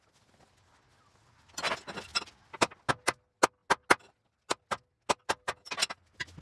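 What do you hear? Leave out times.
A hammer tapping on steel on a steel welding table.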